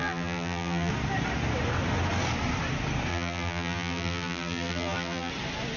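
Steady street traffic noise with faint, indistinct voices.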